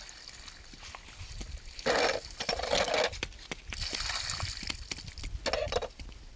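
Dishwashing by hand in a plastic basin: water splashing and pouring over a plastic tray as it is scrubbed, with two louder splashes between about two and three and a half seconds in.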